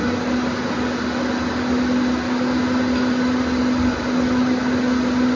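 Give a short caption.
Countertop blender running on a thick fruit smoothie with no water added.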